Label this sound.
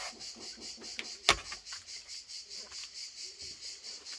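insects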